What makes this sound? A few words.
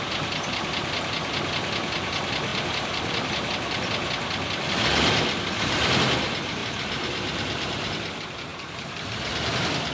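bus engine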